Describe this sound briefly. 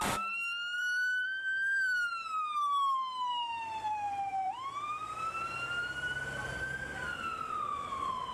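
2012 Sutphen pumper fire engine running as it pulls out.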